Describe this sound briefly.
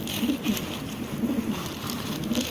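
Domestic pigeons cooing, a faint run of repeated low coos one after another, with faint scattered ticks.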